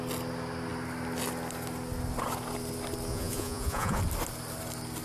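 A horse on a lunge line moving on grass: soft hoof sounds, with a louder short noisy burst about four seconds in, over a steady faint hum.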